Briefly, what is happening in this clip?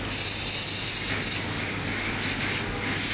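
Airbrush spraying in repeated on-off bursts of hiss.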